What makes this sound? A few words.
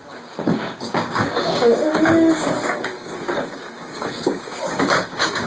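voice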